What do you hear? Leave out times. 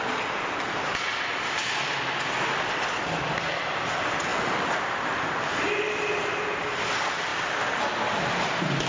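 Ice hockey game sounds in a rink: a steady rushing background noise with skates scraping the ice, sticks and puck clacking now and then, and a few brief shouts from players.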